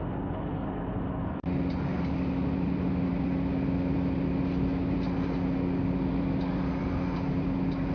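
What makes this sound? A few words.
ship machinery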